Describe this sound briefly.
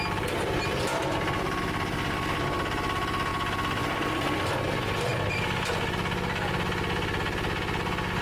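Single-cylinder Changfa diesel engine running steadily, driving the winch that hoists and tips the bucket of a mini concrete lift, with a few light knocks from the lift.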